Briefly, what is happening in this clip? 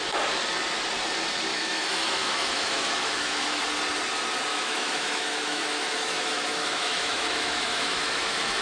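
iRobot Roomba 565 robot vacuum running across a wooden floor, a steady hum of its vacuum motor and brushes.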